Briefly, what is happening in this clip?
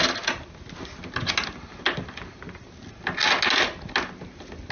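Irregular knocks, clicks and small rattles of a flat-pack sofa being put together by hand, its wooden frame parts and metal fittings handled and knocked together.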